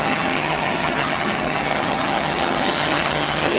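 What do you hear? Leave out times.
Steady roadside traffic noise, a continuous hum of the street with faint distant voices in it.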